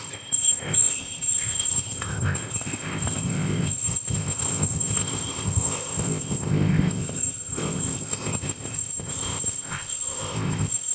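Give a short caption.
Mountain bike, a 2013 Specialized S-Works Enduro 26, riding a dirt trail.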